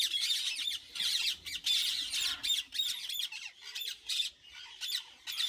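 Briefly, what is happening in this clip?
A flock of Indian ringneck parakeets giving short, shrill squawks.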